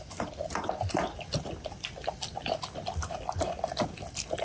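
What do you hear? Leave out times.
Labrador retriever eating chopped vegetable puree from a stainless steel bowl: continuous wet chewing and lapping with rapid, irregular clicks and smacks.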